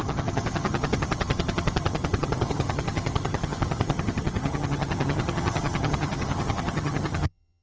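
Helicopter rotor beating in fast, even pulses, about ten a second, over a steady low engine hum. It cuts off suddenly near the end.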